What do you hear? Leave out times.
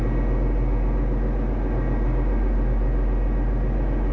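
Steady low machinery hum of a ship's engine room with several constant tones, heard from inside the scavenge air receiver of the stopped main engine.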